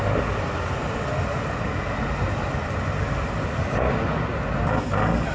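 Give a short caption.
Diesel engine of an off-road trial truck working under load, blowing black smoke.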